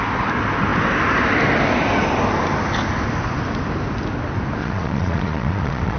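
Street traffic: a vehicle passing, its tyre and engine noise swelling to a peak about one and a half seconds in and then fading over a steady low rumble.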